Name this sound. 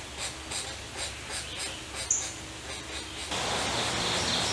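woodpecker chicks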